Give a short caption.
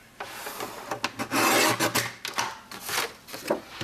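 A sheet of paper cardstock being handled.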